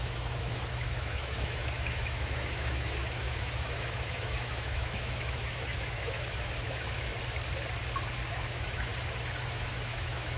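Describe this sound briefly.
Steady splashing of falling water from a koi pond's water features and filtration, like a light rain, with a low steady hum underneath.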